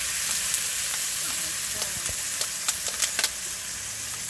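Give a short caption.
Chicken and ginger sizzling steadily as they stir-fry in a wok.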